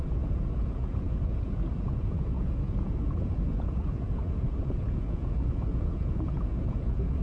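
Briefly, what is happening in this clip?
Underwater ambience: a steady, muffled low rumble of water, with a few faint clicks scattered through it.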